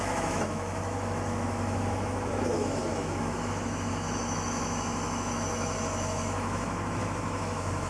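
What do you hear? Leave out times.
Liebherr R911B tracked hydraulic excavator working: its diesel engine runs steadily with a whine that wavers in pitch as the boom and bucket move, and a few sharp knocks as the bucket digs.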